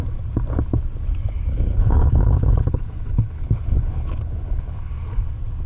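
Low rumble of wind on the microphone, with scattered light knocks and clicks as hands handle a fishing hook and line against a kayak's plastic deck.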